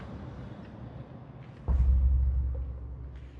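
Large aluminium-framed window being pushed open: a click from the frame about one and a half seconds in, then a low wind rumble on the microphone that starts suddenly and dies away.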